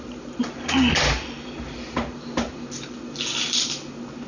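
Two heavy thumps about half a second and a second in, then lighter knocks and clatters: someone sitting down at a table near the microphone and handling plates and food.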